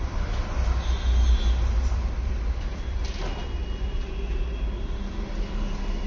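A vehicle engine running with a steady low rumble, with one sharp knock about three seconds in.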